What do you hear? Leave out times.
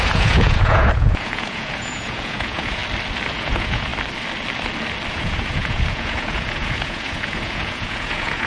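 Bicycle and trailer tyres rolling over a crushed-gravel trail: a steady crunching hiss.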